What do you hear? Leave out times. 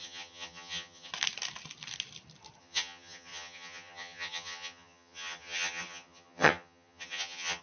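Small plastic seasoning sachets crinkling on and off as they are squeezed and shaken out by hand.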